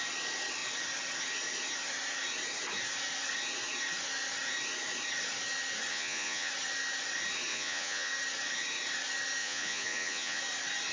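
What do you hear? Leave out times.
Handheld hair dryer running steadily, blowing with a constant high whine over the rush of air, aimed at a baby goat to warm it.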